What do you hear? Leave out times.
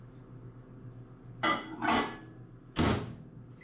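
A microwave oven being loaded: several knocks and clunks of the door and a bowl going in.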